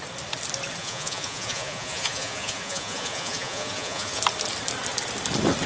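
Steady rain pattering on wet surfaces, with single drops ticking close by. A low rumble builds about five and a half seconds in as a Class 156 diesel multiple unit draws into the platform.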